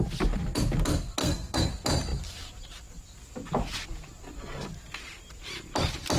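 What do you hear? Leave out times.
Hammer striking wooden railing timber in bursts of rapid knocks, with short pauses between the bursts.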